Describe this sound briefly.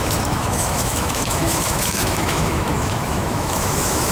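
A tent stake being worked into leaf-littered ground by hand: a few scattered sharp clicks and small rustles over steady low background noise.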